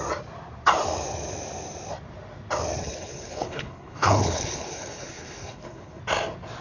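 Rottweiler breathing heavily through its nose right at the microphone: four sharp, noisy exhales, each fading over about a second.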